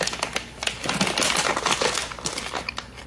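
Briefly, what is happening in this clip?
Crinkling of a plastic M&M's candy bag being picked up and handled.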